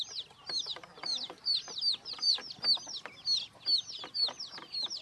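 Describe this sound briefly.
Baby ducklings and chicks peeping non-stop.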